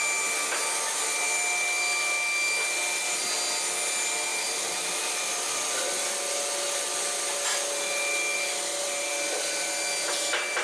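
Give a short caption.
3-axis CNC router with an air-cooled spindle at work carving a wood board: the spindle runs steadily while the gantry's drive motors whine in several tones that start, stop and shift pitch as it moves.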